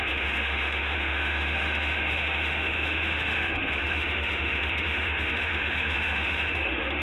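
Formula Indy open-wheel race car's engine running hard at a near-steady pitch, heard loudly from the open cockpit along a straight.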